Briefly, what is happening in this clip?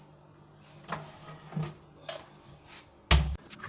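Kitchen clatter as lassi is made: containers and utensils knocked, clinked and set down on a counter around a blender jar.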